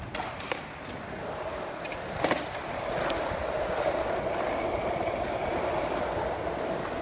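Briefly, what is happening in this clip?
Skateboard wheels rolling steadily over rough concrete, with a few sharp clacks.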